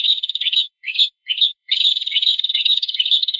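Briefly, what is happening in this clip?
Small songbirds' noisy, agitated chattering, of the kind played as a bird-lure call.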